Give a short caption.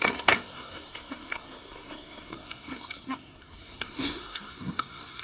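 Close-miked eating sounds: many small wet clicks of chewing and lip-smacking, with chopsticks and a large buffalo bone knocking against a plate.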